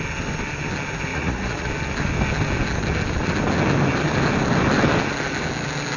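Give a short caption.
Home-built quadcopter's motors and propellers droning steadily in flight, heard from a camera slung right under the airframe.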